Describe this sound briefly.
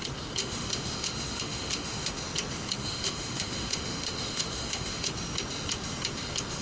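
Mechanical clock movement ticking.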